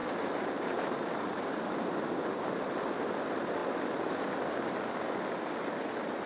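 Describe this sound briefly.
Steady rush of wind and road noise from riding a Suzuki cruiser motorcycle at speed.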